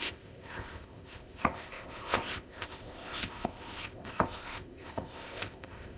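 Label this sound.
knife chopping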